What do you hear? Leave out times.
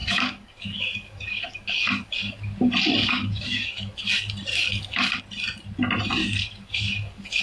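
Spatula stirring and scraping fried onions, dried red chillies and roasted spices around a frying pan, in irregular scrapes and clinks against the pan.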